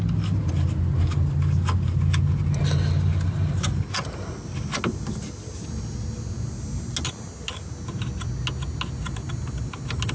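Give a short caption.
Small screwdriver clicking, tapping and scraping against a radiator hose clip and the metal and plastic around it as it is pried loose: irregular sharp clicks, a few louder ones, over a low steady hum.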